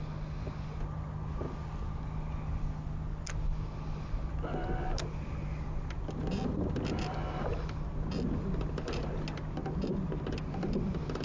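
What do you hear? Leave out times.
Wind and water noise on a small fishing boat under a steady low hum.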